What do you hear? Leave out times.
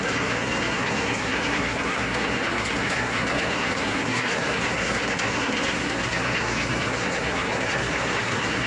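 Diesel engine of a Massey Ferguson 6028 28 hp mini tractor running steadily while pulling a multi-crop harvester through the field.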